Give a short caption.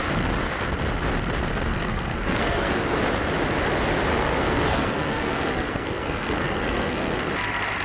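Honda Rebel motorcycle riding along, its engine running under steady wind rush over the camera microphone.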